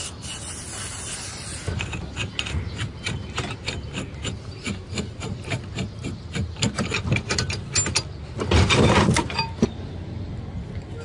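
Aerosol lubricant hissing from a spray can onto the adjusting nut of a rusted pipe wrench for about two seconds. The knurled steel nut is then turned back and forth, giving a run of metallic clicks and grating scrapes as the stiff hook jaw works free, with a louder clatter about eight and a half seconds in.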